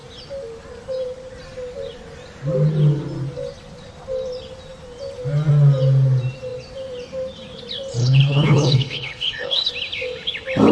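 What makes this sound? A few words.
big cat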